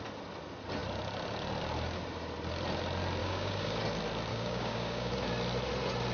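Massey Ferguson 260 tractor's diesel engine working hard; it rises about half a second in and then holds a steady, loud note. This is the load of a tractor stuck in soft soil with a trailer hitched, straining to pull free.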